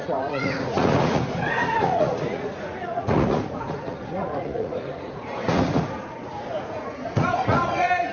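Crowd voices shouting and calling out around a wrestling ring, broken by about four heavy thuds of bodies hitting the ring mat, roughly a second, three, five and a half and seven seconds in.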